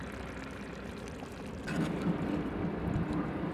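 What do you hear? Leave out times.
A metal ladle stirring and scooping thick beef curry in a metal pot, over a steady low hum.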